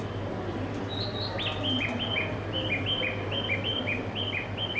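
Rapid bird-like chirping that starts about a second in: short notes alternating between a higher and a lower pitch, about five a second, in a very regular pattern. A low steady hum runs underneath.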